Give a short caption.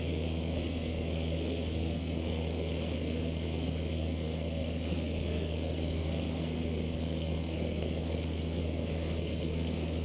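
Single-engine Cessna's piston engine and propeller running at a steady setting in level flight, a constant drone with no change in pitch.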